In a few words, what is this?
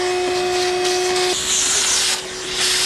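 vacuum cleaner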